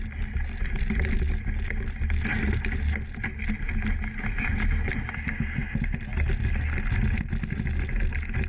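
Plastic sled sliding fast over snow, picked up right on the sled: a loud, steady scraping rumble with scattered crunchy clicks.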